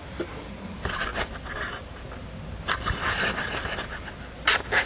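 Handling noise from the camera being adjusted: soft scrapes and rustles, with sharp clicks about three seconds in and a few louder ones near the end.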